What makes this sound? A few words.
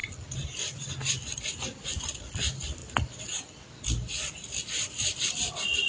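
rubbing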